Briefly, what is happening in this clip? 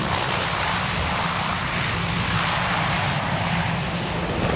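Lockheed C-130 Hercules turboprop engines running with a steady propeller and engine noise.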